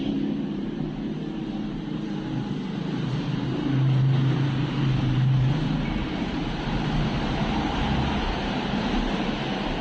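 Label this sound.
motor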